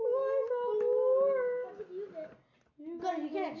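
A child's voice held in a long, wavering note for about two seconds, a drawn-out wail or sung moan, followed by a shorter run of voice near the end.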